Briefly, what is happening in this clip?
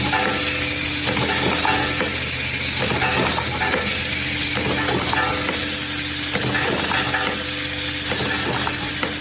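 Automatic vial filling and capping machine running: a steady hum with constant clicking and rattling of small plastic parts.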